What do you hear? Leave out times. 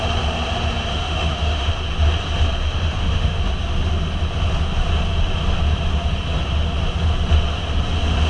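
Motorcycle riding at road speed: heavy wind rumble on the microphone over a steady engine note that drifts slightly in pitch.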